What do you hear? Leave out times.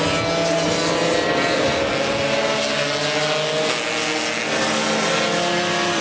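Several two-stroke racing scooter engines, classic smallframe Vespas and Lambrettas, screaming at high revs as a pack goes by. Their notes overlap and rise and fall with throttle and gear changes.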